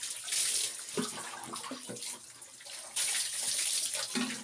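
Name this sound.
poured water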